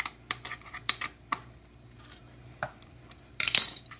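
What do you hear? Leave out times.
Light metallic clicks and clinks of a hex key and bolts against the aluminium exhaust heat shield as it is unbolted from beneath a motorcycle engine.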